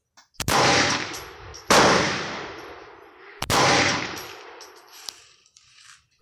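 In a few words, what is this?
pistol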